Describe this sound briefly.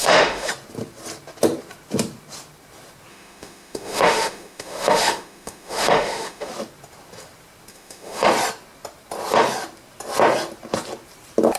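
Chef's knife chopping vegetables on a cutting board.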